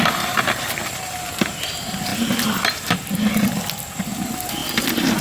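Cooking over a wood fire, with a long ladle in a big pot of curry: a few sharp clicks and knocks, scattered and strongest about two and a half seconds in, over a low, uneven rumble.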